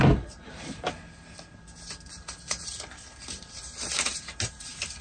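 A sharp knock as the advent calendar is handled just at the start, then soft, scattered paper rustling as a small folded paper slip is unfolded by hand.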